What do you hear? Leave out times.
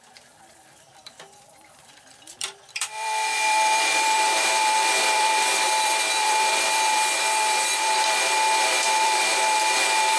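Combination jointer-planer running and planing wood: after a few light handling knocks.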